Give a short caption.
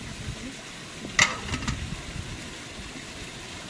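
Steady hiss of running water, with a few sharp clicks and knocks.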